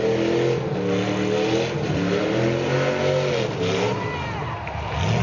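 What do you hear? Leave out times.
Demolition-derby car engines revving, their pitch rising and falling again and again.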